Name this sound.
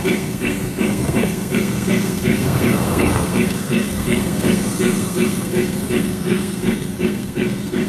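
model train sound unit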